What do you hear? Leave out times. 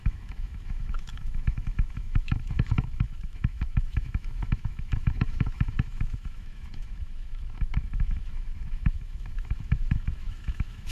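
Mountain bike rolling fast over rough, rocky ground: a constant clatter of irregular knocks and rattles from the bike over a steady low rumble from the tyres.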